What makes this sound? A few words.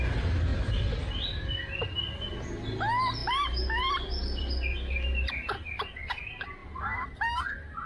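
monkey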